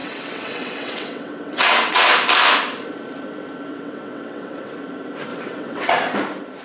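Cordless drill-driver with a long socket extension running bolts into an engine's front cover: three short bursts in quick succession about one and a half seconds in, and one more near the end.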